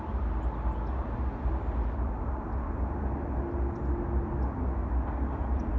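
Distant GE C44-9W diesel locomotives approaching slowly at the head of a freight train: a steady low rumble with a faint engine hum.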